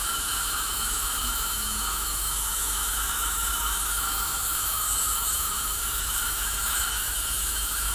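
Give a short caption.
Dental suction and scaling equipment hissing steadily at work in a patient's mouth during a teeth cleaning.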